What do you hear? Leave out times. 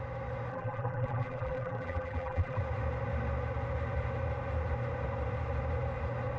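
Small metal lathe starting up and running steadily while turning a metal shaft, taking a cut.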